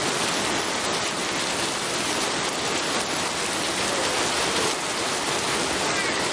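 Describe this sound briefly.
Steady rain falling, a dense, even hiss of drops.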